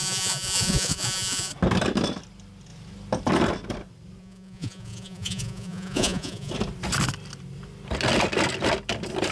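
Small plastic toys clattering and scraping against each other as a hand rummages through a cardboard box of them, in irregular bursts of clicks that are densest at the start and near the end. A steady low hum runs underneath.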